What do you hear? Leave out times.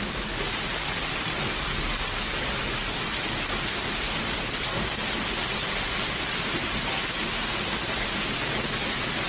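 Steady rain falling, an even hiss with scattered drop ticks.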